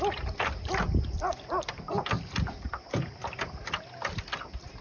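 Small waves slapping and lapping against a canoe's hull, a quick run of irregular knocks and plops, with low wind rumble on the microphone.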